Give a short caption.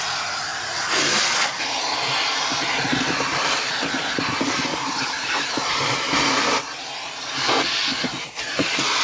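Vacuum cleaner running steadily, its crevice nozzle sucking dirt off a tractor cab's rubber floor mat, with occasional sharp clicks as bits of grit go up the nozzle.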